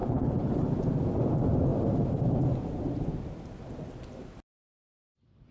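Thunderstorm: rumbling thunder over rain, fading over about five seconds, then cutting out abruptly and coming back faintly just before the end.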